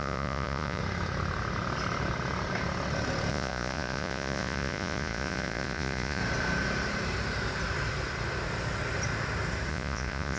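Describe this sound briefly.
Road traffic: a steady rumble of vehicle engines.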